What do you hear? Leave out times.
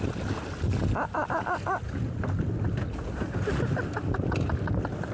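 Water churning and splashing against the side of a boat, with wind buffeting the microphone.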